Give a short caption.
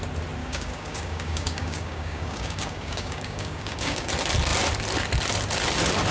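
Clear plastic zip-top bag of jigsaw puzzle pieces crinkling as it is handled and pulled open.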